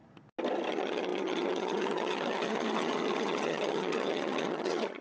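Small motorised toy car driving along a concrete path: its electric motor and gears whirring steadily with the plastic wheels rattling, starting abruptly about half a second in and dropping away near the end.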